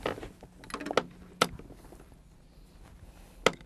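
Clicks and knocks of a wireless guitar receiver being plugged into a wah pedal's input jack: several sharp clicks in the first second and a half, one about a second later, and one more near the end.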